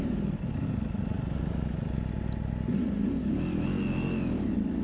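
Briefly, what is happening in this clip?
Ducati Panigale V4R V4 sportbike engine pulling away and accelerating through the low gears, its pitch rising.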